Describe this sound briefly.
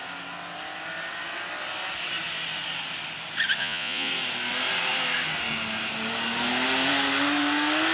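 BMW 3 Series (E36) race car engine revving hard through slalom turns. Its pitch climbs in repeated sweeps and drops back as the driver lifts and accelerates again.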